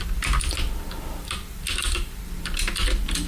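Computer keyboard typing: short irregular runs of keystroke clicks with brief pauses between them.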